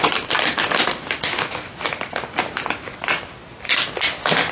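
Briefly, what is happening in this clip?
Packaging crinkling and rustling as it is handled: a dense run of irregular crackles.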